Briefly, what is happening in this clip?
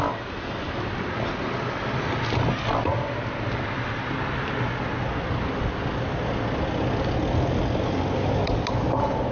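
A bicycle ride along a paved path beside a road, heard from the moving bike: steady wind on the microphone and rolling rumble, with passing road traffic.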